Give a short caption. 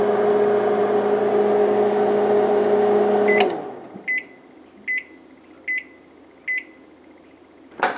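Microwave oven running with a steady hum, heard from inside the cooking cavity.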